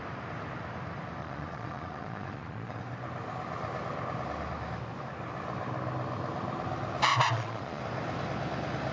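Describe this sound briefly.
Heavy truck diesel engines running as a Scania and a DAF roll slowly closer, the sound gradually getting louder.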